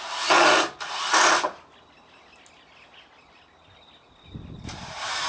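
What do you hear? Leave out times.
Cordless drill driving screws through galvanised steel ant caps into timber posts, in about five short runs.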